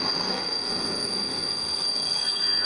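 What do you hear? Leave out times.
Diesel-hauled passenger train passing at speed: a loud rumble of engine and rolling wheels.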